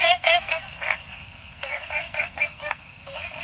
青蛙阿婆家, Taomi Ln., Puli Township - Frog and Insect
In the bush, Frog calls, Insect sounds
Zoom H2n MS+XY
Nantou County, Puli Township, 桃米巷11-3號, 3 September 2015, 20:40